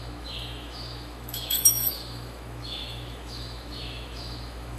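A single sharp metallic clink of a hand tool on the valve train about two seconds in, over a steady shop hum with a regular high falling squeak about twice a second.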